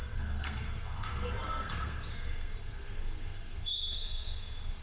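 A referee's whistle gives one held, high-pitched blast about four seconds in, signalling the serve. Before it come players' voices and a few sharp taps, over a steady low hum.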